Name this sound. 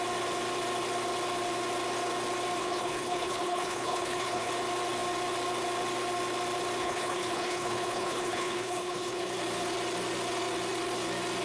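lathe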